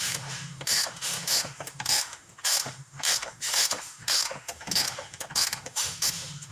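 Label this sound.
ratchet wrench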